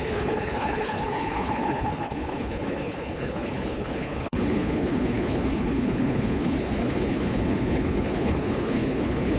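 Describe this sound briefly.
Mumbai suburban electric multiple-unit local train pulling out, its traction motors whining in several tones that rise steadily in pitch as it gathers speed.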